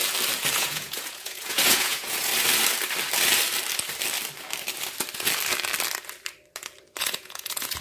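Clear plastic bags of diamond-painting drills crinkling as they are handled. The crinkling is dense for about seven seconds, then thins to scattered crackles near the end.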